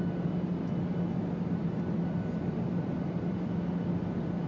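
Steady drone of a jet airliner's cabin in flight: engine and air-conditioning noise with a constant low hum.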